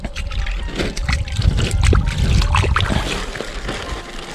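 Water splashing and trickling in a run of small splashes and clicks, as groundbait is scattered into the swim to draw tench.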